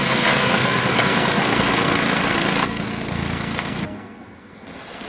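Automated sheep dip machine spraying: a loud, even hiss of the spray jets over the steady running of its pump motor. The spray hiss stops about three seconds in, the motor runs on for about another second, then the sound drops away sharply.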